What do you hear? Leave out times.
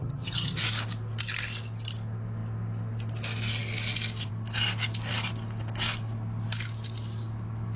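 Old silicone sealant being scraped off a marble shower kerb.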